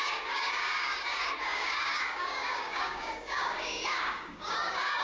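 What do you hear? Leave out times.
A large group of children shouting slogans in unison, phrase after phrase, with brief breaks between the chanted lines.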